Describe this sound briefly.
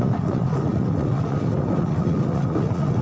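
Steady running noise of a vehicle travelling along a road at speed, low and rushing, with a faint steady whine above it.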